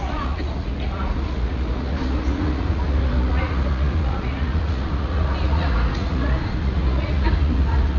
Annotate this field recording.
in the Park, The elderly and children, Traffic Sound